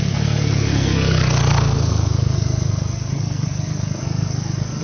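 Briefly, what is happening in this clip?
Steady high-pitched insect drone from the trees.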